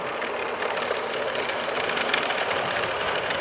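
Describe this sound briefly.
Model railway train running along the track: a steady rolling rattle of small metal wheels on the rails.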